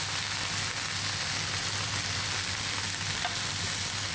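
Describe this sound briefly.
Meat-wrapped carrot and komatsuna rolls frying in hot fat in a pan, a steady sizzle throughout, with a few faint ticks.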